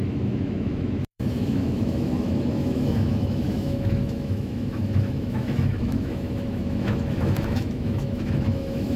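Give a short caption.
Kobelco SK330-10 crawler excavator working, heard from the cab: the diesel engine runs steadily under load, with a tone that swells and fades as the boom and bucket move. Occasional knocks of rock in the bucket.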